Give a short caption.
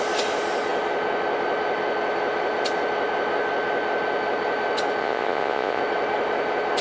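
EMD 645E diesel engine of a GP40PH-2B locomotive idling at a standstill: a steady drone with a held hum.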